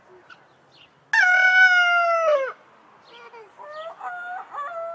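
Rooster crowing: one loud, long call about a second in that holds its pitch and falls away at the end, followed by quieter, wavering calls near the end.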